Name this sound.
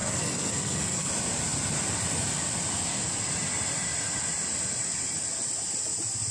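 insects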